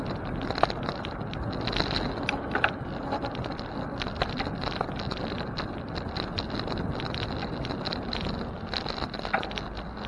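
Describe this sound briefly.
Riding noise from a bicycle on the move: steady rumble of tyres on the road mixed with wind on the microphone. A few sharp clicks or knocks stand out along the way.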